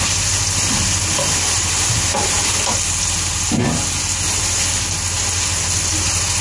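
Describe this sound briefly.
Diced meat frying in a large pan on a gas hob, with a steady high sizzle. Several short knocks come over it.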